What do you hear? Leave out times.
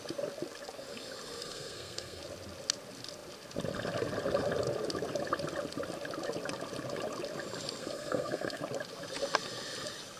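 Underwater sound from a scuba diver's camera.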